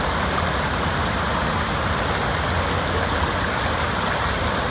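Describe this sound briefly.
Shallow creek running over rocks, a steady rushing of water, with a continuous high insect trill over it.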